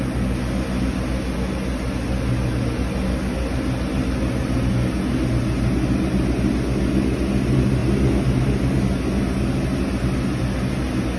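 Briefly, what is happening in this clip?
Steady low hum with a faint even hiss running without change, the sound of a machine or appliance in the room.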